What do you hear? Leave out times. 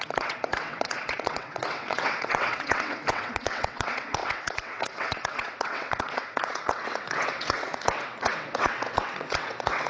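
Audience applauding: many hands clapping densely and steadily.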